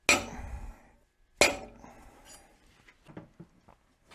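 Hammer striking a steel transfer punch twice, about a second and a half apart, each blow with a metallic ring: the punch is marking drilled hole positions onto a second steel piece. A few faint clicks and knocks follow near the end.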